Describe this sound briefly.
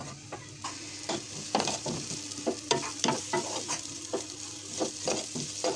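Sliced onions sizzling in hot oil in a square nonstick pan, stirred with a spatula that scrapes and taps against the pan bottom again and again.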